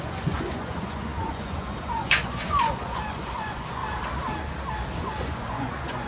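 A gull calling a quick run of short, hooked calls, two to three a second, from about two seconds in until shortly before the end, with one sharp click just before the calls begin.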